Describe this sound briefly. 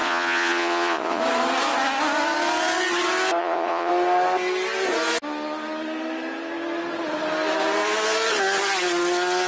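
Racing sport motorcycles' engines at high revs, pitch climbing through the gears and dropping as the bikes brake and pass, in a string of separate passes cut one after another.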